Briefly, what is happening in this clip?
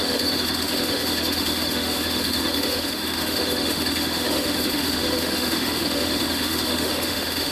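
Vertical milling machine running steadily while a cheap, dull end mill cuts a shoulder into a metal block, making passes downward. The dull cutter is not cutting cleanly.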